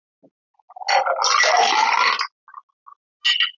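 Ice clinking in a metal cocktail shaker tin as the shaken drink is poured into a glass, starting about a second in and lasting about a second and a half, with one more brief clink shortly before the end.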